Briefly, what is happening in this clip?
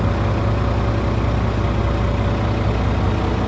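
Scania R450 truck's 13-litre inline-six diesel idling steadily.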